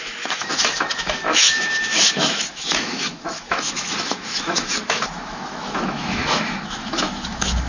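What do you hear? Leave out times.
Hands cleaning a Citroën 2CV 425 cc engine: a rag rubbing and scrubbing over the engine casing, with many small clicks and scrapes of metal.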